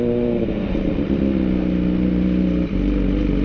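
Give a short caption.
MV Agusta F4 inline-four sport-bike engine, heard from the rider's seat while riding. Its pitch rises and falls again and again as the throttle is opened and eased off through slow traffic.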